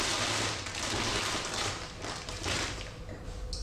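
Crinkling and rustling of candy wrappers and packaging being handled: a long crackle in the first second, then a few shorter crackles.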